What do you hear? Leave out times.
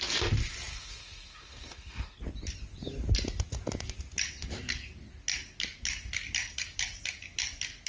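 Light, irregular clicks and taps.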